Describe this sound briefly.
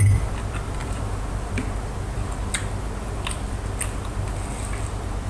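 Eating by hand from a plate.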